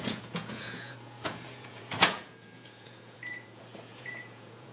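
Microwave oven being set for another run: a few knocks and clatters in the first two seconds, then two short high keypad beeps about a second apart, over a steady low hum.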